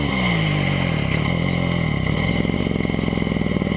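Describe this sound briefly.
Formula SAE race car's engine running hard as the car is driven, its revs rising and falling several times as it accelerates and slows, heard close up from on the car.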